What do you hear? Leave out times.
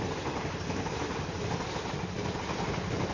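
Passenger train coaches rumbling past and fading away.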